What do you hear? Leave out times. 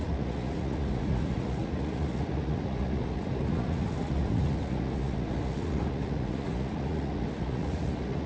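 Steady low drone of a moving bus's engine and tyres heard from inside the cabin, with a few short louder bumps.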